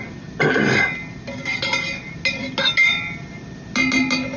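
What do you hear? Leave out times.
A stirrer clinking against the inside of a coffee mug while coffee is stirred: a series of irregular clinks, several ringing briefly.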